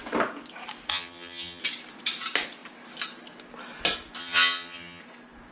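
Metal tools and small parts clinking and clattering as they are handled in a plastic tool case. A sharp clatter comes at the start and two louder clinks about three and a half and four and a half seconds in, the second ringing briefly.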